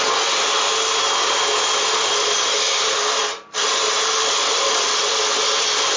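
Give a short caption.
Cordless reciprocating saw running steadily as it cuts through an air-conditioner A-frame coil of copper tubing and aluminum fins.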